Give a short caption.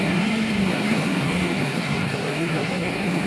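Model alpha-type Stirling engine running steadily, heated by its alcohol burner.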